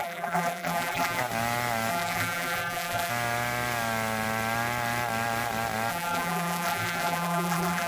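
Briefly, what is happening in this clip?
Large chainsaw ripping lengthwise along a log, its engine pitch wavering up and down as the load on the chain changes.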